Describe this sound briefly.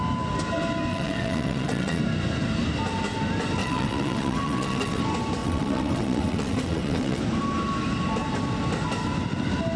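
A commuter train running past close by: a loud, steady rumble with wheel clatter. A line of high held notes that step up and down in pitch sounds over it.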